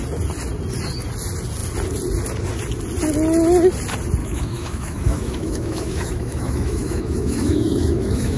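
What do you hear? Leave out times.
Outdoor wind rumbling on the microphone, mixed with the soft rustle of footsteps through long grass.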